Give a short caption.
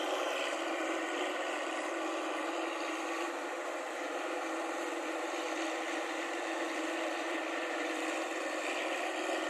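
New Holland 8060 combine harvester running steadily while harvesting rice: a continuous engine drone with the whir of its machinery.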